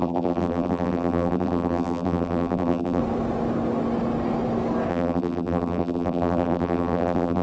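Steady noise of a glassblowing hot shop's gas-fired glory hole and exhaust ventilation running, with a constant low hum.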